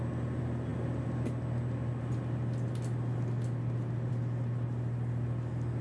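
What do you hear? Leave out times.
Inside a JR Shikoku 2700 series diesel railcar running at speed: a steady low drone from its underfloor diesel engine mixed with rolling wheel-and-rail noise.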